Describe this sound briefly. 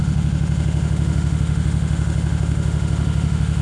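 Farm tractor engine idling steadily at an even speed.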